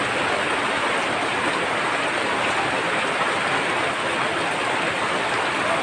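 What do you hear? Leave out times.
Rain falling steadily, an even hiss with no breaks.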